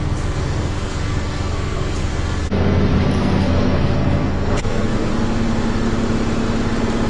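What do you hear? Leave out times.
Steady low droning hum with several held tones.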